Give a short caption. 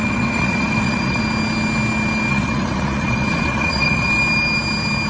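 Mack LEU McNeilus Autoreach automated side-loading garbage truck running steadily.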